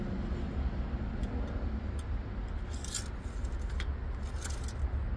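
Engine oil dipstick being handled and drawn from its tube: a few short, light metallic clicks and scrapes over a steady low background rumble.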